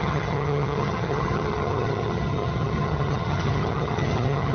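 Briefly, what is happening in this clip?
Caterpillar D8 bulldozer's diesel engine running steadily under load as the dozer pushes rock and dirt with its blade, with a few brief knocks along the way.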